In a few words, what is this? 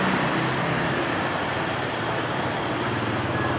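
traffic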